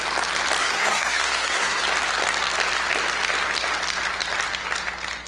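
Congregation applauding, a dense patter of clapping that fades away near the end.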